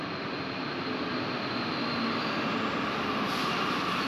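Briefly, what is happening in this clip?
Seven-car NS-93 rubber-tyred metro train pulling into an underground station and braking to a stop.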